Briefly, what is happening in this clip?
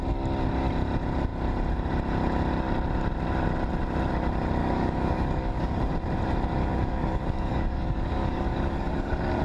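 Two-stroke Chinese 'China girl' tightcase bicycle engine with a 21 mm PHBG carburettor running under load.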